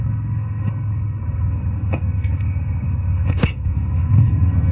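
A football being punted: one sharp thump of the foot striking the ball about three and a half seconds in, over a steady low background rumble.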